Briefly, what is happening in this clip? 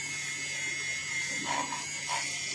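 Handheld battery-powered milk frother running with a steady whir, its spinning wire coil whipping coffee into froth in a steel bowl.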